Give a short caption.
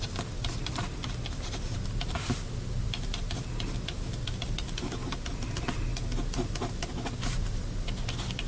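Pen writing by hand on notebook paper: a dense, irregular run of light scratches and ticks from the pen tip, over a steady low hum.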